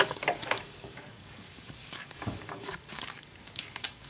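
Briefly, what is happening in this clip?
Paper and tape rustling and tearing as a taped-in paper quick reference guide is pulled free and handled.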